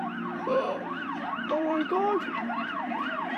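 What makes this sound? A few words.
siren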